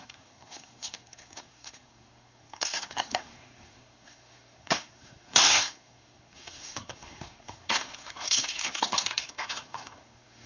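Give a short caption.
Hard plastic VHS cassettes being handled and broken apart by hand: irregular clicks, snaps and clatter of plastic.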